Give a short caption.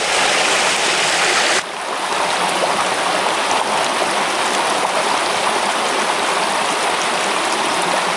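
Shallow rocky mountain stream rushing and gurgling over boulders, a steady noise of running water.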